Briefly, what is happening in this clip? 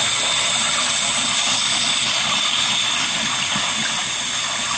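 Water running steadily in a shallow ditch, a soft even wash.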